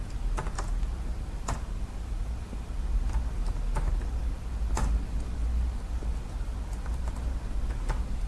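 Keystrokes on a computer keyboard: scattered, irregular key presses with short pauses, as terminal commands and a password are typed, over a low steady hum.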